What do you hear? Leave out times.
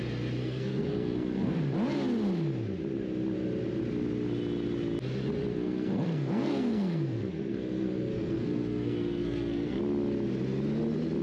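Sport motorcycle engine heard from the rider's seat, revving up and down as it rolls through slow city traffic.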